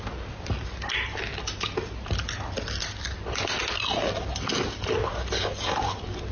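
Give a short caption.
Hard ice cracking and crunching: thin sheets of clear ice snapping and clinking as they are broken and handled in a bowl, in quick, irregular sharp cracks.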